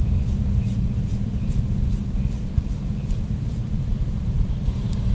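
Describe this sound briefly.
Low, steady machine rumble with a constant hum, like a large engine running.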